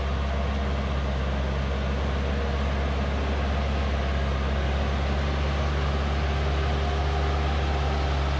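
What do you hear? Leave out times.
Old-model Hoa Mai truck's diesel engine running steadily under a load of acacia logs as it creeps down a dirt forest track, growing gradually louder as it comes close.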